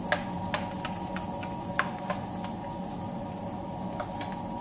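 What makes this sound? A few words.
frying onions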